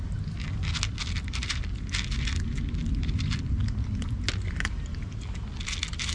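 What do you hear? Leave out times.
A cat and a kitten crunching dry kibble: irregular crackly chewing clicks.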